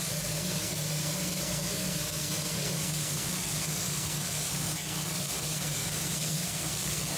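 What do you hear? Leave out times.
Ramen and rice cakes in spicy red sauce boiling hard in a frying pan over a gas burner: a steady bubbling sizzle and hiss over a constant low hum.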